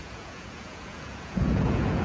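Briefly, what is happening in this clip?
Steady rain with distant thunder rumbling low.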